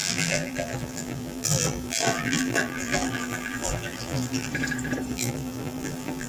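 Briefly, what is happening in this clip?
Dishes and serving utensils clattering as food is dished up from pots onto a plate.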